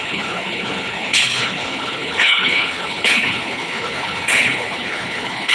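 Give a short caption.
A hammer striking metal again and again at an uneven pace, each blow a sharp ringing clink, over a steady hiss.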